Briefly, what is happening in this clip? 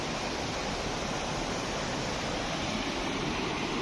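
Shallow river water rushing over rocks in small rapids.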